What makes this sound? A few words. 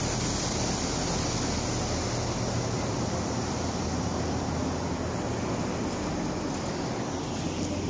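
ambient noise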